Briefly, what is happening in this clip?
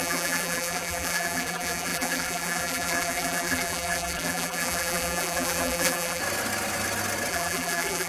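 A small 6V Meccano electric motor and its gearing running steadily as it drives a Meccano model tram along its track, a continuous whirring hum with a higher whine.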